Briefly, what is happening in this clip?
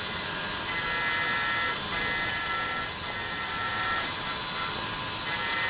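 Milling machine running at about 1000 RPM with a steady multi-tone whine while a 6 mm carbide three-flute end mill, hand-fed, roughs a slot into steel arms.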